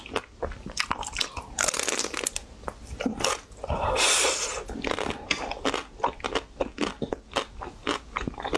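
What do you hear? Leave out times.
Close-miked biting and chewing of a coated ice cream bar: the hard pink shell cracks and crunches in a dense run of quick snaps, with chewing between bites.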